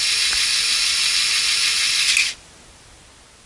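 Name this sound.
toy motor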